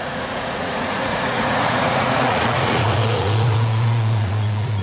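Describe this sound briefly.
A road vehicle passes close by.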